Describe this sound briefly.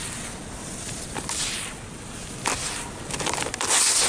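Hands crumbling and dropping damp soil in a plastic tub.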